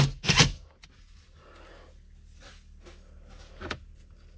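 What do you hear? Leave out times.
Ridgid cordless impact driver running screws into a plywood shelf in several short bursts.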